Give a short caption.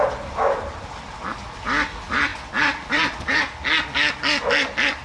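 Domestic ducks quacking, many short calls in quick runs.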